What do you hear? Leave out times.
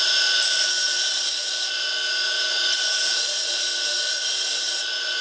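DeWalt radial arm saw motor running steadily with a whine, driving a disc sander attachment on its arbor.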